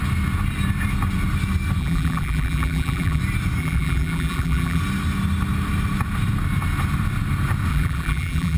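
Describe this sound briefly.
Side-by-side UTV engine running at a low, fairly even trail speed, heard from inside the cab, its pitch rising and falling a little with the throttle.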